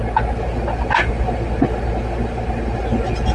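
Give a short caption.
A few light clicks and taps of small carburetor parts being handled by hand.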